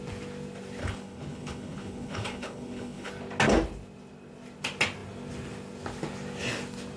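Household knocks and clunks from someone moving about out of sight: a few light taps and one louder thud about three seconds in, followed by two smaller knocks, over a steady low hum.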